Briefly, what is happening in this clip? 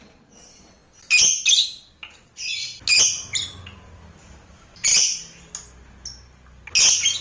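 A lovebird chattering in a long, fast, unbroken run of high notes, the 'ngekek' that fanciers prize.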